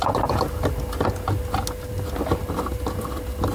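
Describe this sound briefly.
Hands working car wiring looms and plastic plug connectors behind a dashboard.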